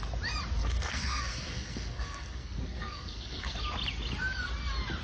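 Small wild birds singing, with many short chirps and whistled notes, and a brief sharp noise about a second in.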